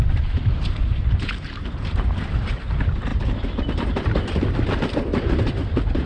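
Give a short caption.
Wind buffeting the camera's microphone outdoors.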